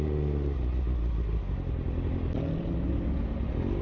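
Kawasaki sport bike's inline-four engine and exhaust at low road speed: a steady low drone whose pitch rises briefly at the start and again from about two and a half seconds in as the throttle opens.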